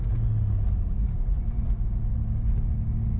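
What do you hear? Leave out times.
Steady low drone of a car's engine and tyres heard from inside the cabin while driving.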